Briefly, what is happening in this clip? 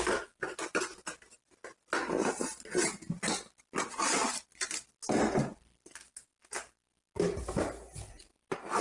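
Plastic shrink-wrap and cardboard packaging of trading-card blaster boxes crinkling and tearing as they are opened by hand, in irregular bursts with short quiet gaps between.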